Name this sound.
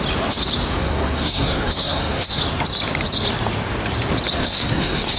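cat eating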